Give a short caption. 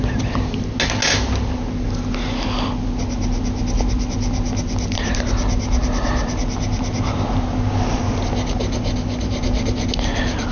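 Black colour pencil shading on paper: continuous scratchy rubbing of short back-and-forth strokes.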